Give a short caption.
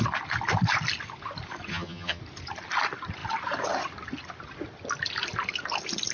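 Water splashing and dripping in irregular bursts as a wet backed miner's moss mat from a sluice box is dunked and swished in a tub of water, rinsing out its gravel concentrate during cleanup.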